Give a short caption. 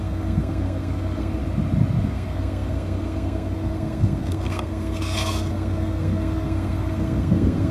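Distant heavy marine-construction engine running steadily at a low drone.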